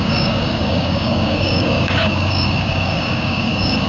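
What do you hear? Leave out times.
Crickets chirping.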